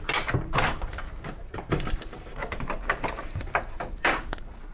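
Computer cables being pulled and rustled out of an open steel PC case, with irregular clicks, rattles and scrapes of wire and plastic connectors against the metal chassis.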